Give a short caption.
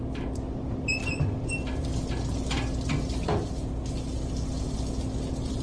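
Knife and fish knocking and clicking on a plastic cutting board as a sea bream is cut open and gutted, over a steady kitchen hum.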